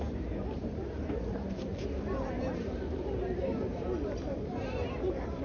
Vismarkt, Utrecht, Nederland - Vismarkt, Utrecht
- General atmosphere, pedestrians on the Vismarkt, Utrecht. Recorded Saturday September 13th 2014.
- Algemene sfeer, voetgangers op de Vismarkt, Utrecht. Opgenomen zaterdag 13 september 2014.
Zoom H2 internal mics.
Utrecht, The Netherlands, 13 September 2014